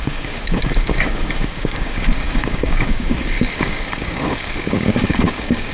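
Mountain bike rolling fast down a rocky dirt trail: tyres running over loose dirt and stones under a steady low rumble, with many irregular knocks and rattles from the bike over bumps.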